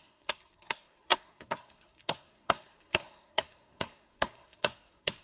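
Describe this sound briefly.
Mora Lightweight Axe chopping into a young tree trunk.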